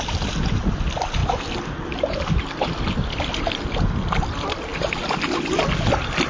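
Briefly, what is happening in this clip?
A hooked carp splashing and thrashing at the water's surface as it is drawn in toward a landing net.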